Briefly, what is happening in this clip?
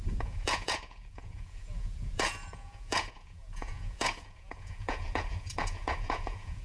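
Semi-automatic pistol shots fired in quick pairs and short strings.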